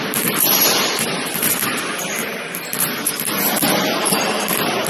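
Basketball game in a gym: a steady, noisy hall background with scattered sharp knocks of the ball bouncing on the court.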